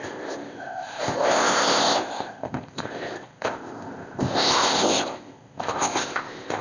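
Plastic packaging rustling and crinkling as wrapped parts are pulled out of a polystyrene foam packing box, in two longer rustles with a few light knocks between them.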